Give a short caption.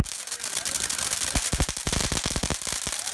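Flying Ants Cannon consumer firework going off: a spark fountain with dense, rapid crackling pops.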